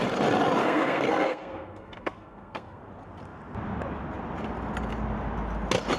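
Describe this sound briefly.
Stunt scooter on a concrete bank.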